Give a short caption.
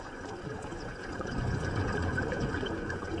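A scuba diver's breathing, heard underwater: the regulator and exhaled bubbles.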